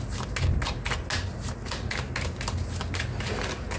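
A tarot deck being shuffled in the hands: a quick, uneven run of crisp card clicks, about five a second.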